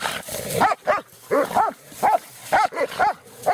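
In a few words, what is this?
dog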